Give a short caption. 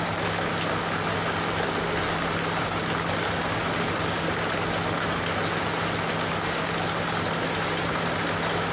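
Steady rain falling, with many small drop ticks on surfaces and a faint steady low hum underneath.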